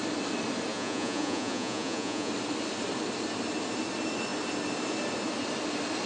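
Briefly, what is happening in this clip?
Steady factory-hall noise in a truck assembly plant: a continuous hiss and hum of machinery and ventilation.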